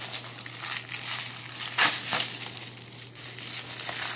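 Plastic packaging crinkling and crumpling as it is handled and pulled open, with a sharper, louder crackle about two seconds in.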